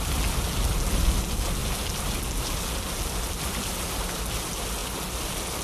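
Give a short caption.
Steady rain falling.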